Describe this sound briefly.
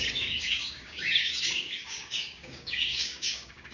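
A cage of budgerigars chattering and chirping continuously, many birds at once.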